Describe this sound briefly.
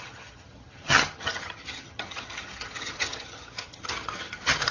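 Baking paper crinkling and rustling as it is handled and peeled off a pandan sponge cake.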